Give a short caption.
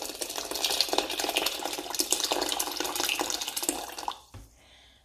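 Water poured from an electric kettle splashing steadily into an aluminium pressure cooker of lentils and spices.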